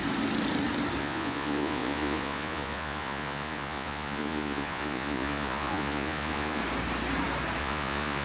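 City street traffic: cars driving past in a steady wash of road noise, with a deeper engine rumble setting in about six and a half seconds in.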